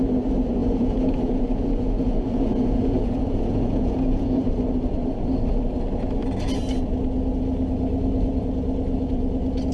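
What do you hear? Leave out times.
Old pickup truck's engine running steadily, heard from inside the cab while driving, with a few brief clicks or rattles later on.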